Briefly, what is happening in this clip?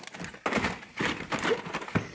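Carded die-cast toy cars, with cardboard backs and plastic blisters, rustling and clattering as a hand digs through them in a plastic tub.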